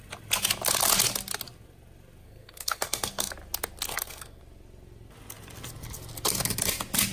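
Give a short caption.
A car tyre crushing brittle plastic objects such as a plastic toy.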